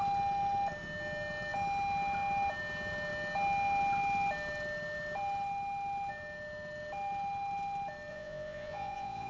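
Railway level-crossing warning alarm sounding a two-tone signal, high and low notes alternating evenly, each held a little under a second. It signals that a train is approaching the crossing.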